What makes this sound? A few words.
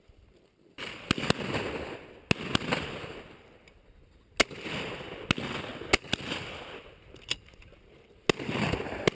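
shotgun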